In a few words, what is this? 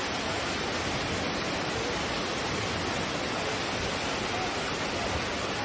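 floodwater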